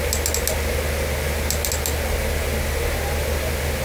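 Quick bursts of about four sharp clicks from a computer keyboard, twice, with another burst starting near the end, over a steady low hum.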